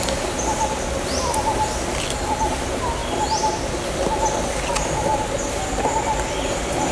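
Forest birds calling: repeated low cooing notes throughout, with a few brief rising high chirps, over a steady low background hum.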